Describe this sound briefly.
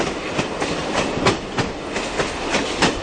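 Passenger carriages of a steam heritage train rolling along, their wheels clicking over the rail joints in a recurring rhythm over a steady rumble, heard from an open carriage window.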